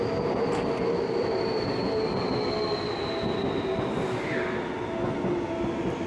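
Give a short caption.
Seibu 30000-series electric train pulling out of a station: a steady running rumble, with the motor drive's whining tones drawn out and slowly gliding in pitch as it gets under way.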